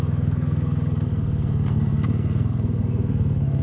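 Motorcycle engine running steadily while riding, with a rapid even pulse; its note shifts slightly about a second in.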